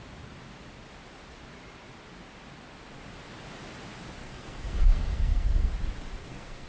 Επαρ.Οδ. Φιλώτας - Άρνισσα, Αντίγονος 530 70, Ελλάδα - Storm
Record by: Alexandros Hadjitimotheou